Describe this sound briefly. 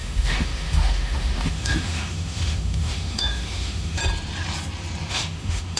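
Fish cake strips and sliced onion sizzling in a frying pan of boiling seasoning sauce, stirred and turned with a silicone spatula and a spoon. Steady frying hiss with scraping and clicks, and a few sharp ringing clinks of the utensils against the pan.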